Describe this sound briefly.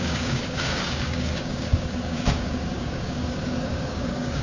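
Water running and splashing into a stainless steel kitchen sink while plastic bags are pulled off whole fish, with crinkling plastic.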